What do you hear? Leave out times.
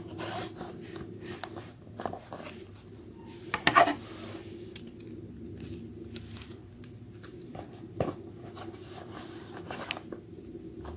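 Scissors cutting the packing tape on a small cardboard box, with scattered snips, scrapes and handling of the box.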